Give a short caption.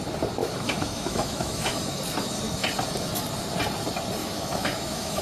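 A 15-inch-gauge steam train rolling slowly past.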